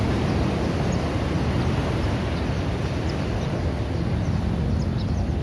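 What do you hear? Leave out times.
Indian Ocean surf breaking and washing over a rocky beach: a steady low rush of waves.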